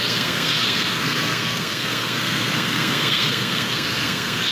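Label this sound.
bird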